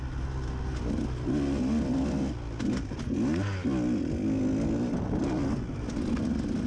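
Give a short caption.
Off-road dirt bike engine ridden hard on a trail, its pitch rising and falling continuously as the throttle is worked on and off. There are occasional knocks.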